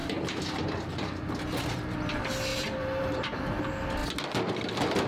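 Daewoo 75V mini excavator's diesel engine running under hydraulic load as it swings a bucket of pond muck over a dump truck, with a brief higher whine about two and a half seconds in. Knocks and clanks from the bucket and its linkage, more of them near the end as the load goes into the truck bed.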